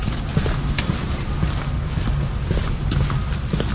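Footsteps walking on hard paving: irregular taps about twice a second over a low steady hum.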